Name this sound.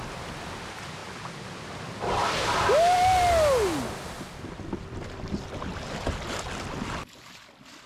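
water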